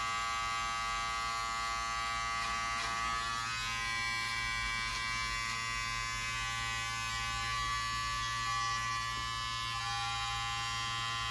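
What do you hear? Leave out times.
Electric hair clippers running steadily while trimming hair around the ears, a constant motor hum of many tones.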